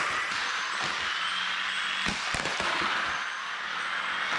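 Home-built combat robot hitting an RC truck: a steady whirr from the robot's spinning weapon, with sharp clattering impacts a little over two seconds in, again just after, and near the end.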